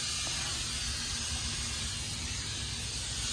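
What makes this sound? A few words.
spray nozzle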